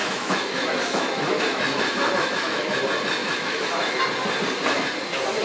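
Steady din of a busy commercial kitchen hall: continuous rushing background noise with light clinks of steel pots, lids and utensils and voices in the background.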